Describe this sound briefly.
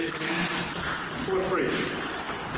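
Table tennis ball being hit back and forth in rallies: many sharp clicks of the celluloid ball off the bats and bouncing on the table, with people talking in the background.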